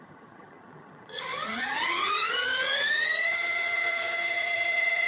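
SunnySky R1408 3200KV brushless motor driving a three-blade 3-inch propeller on a thrust stand: quiet at first, then it spins up with a whine rising in pitch over about two seconds, holds a steady high whine at full throttle, and winds down quickly to a stop shortly before the end.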